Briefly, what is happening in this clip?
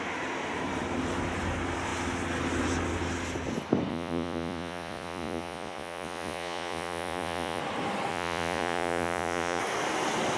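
Airbus A380 jet engines running on the runway, a steady rushing roar with wind buffeting the microphone.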